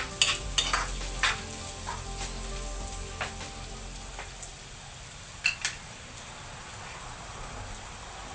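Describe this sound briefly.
Carrots sizzling in hot oil in a frying pan, stirred with a spatula that scrapes and clatters against the pan in quick strokes.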